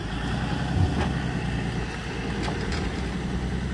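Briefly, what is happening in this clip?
An engine running steadily at low revs, with a low hum.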